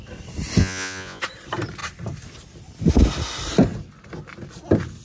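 Saab XWD front axle (CV driveshaft) being tugged and worked free by hand: a series of irregular metal clunks and knocks with scraping between them as the shaft is pulled out.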